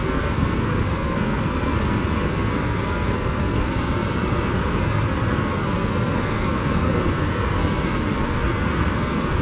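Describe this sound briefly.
Snoqualmie Falls, a 268-foot waterfall in heavy spring flow, pouring into its gorge: a loud, steady, unbroken rush of water noise.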